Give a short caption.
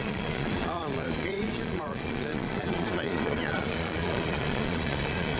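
Empty CSX coal hoppers rolling past at speed: a steady, loud rumble and clatter of steel wheels on rail.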